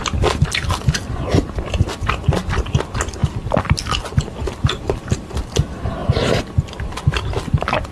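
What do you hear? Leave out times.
Close-miked eating sounds of ramen noodle soup with rice cakes and dumplings: quick wet chewing and mouth clicks throughout.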